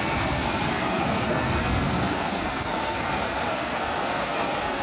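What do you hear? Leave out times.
Wind buffeting the microphone.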